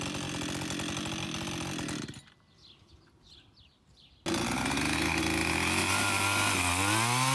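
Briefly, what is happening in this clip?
Petrol chainsaw cutting into a wooden log.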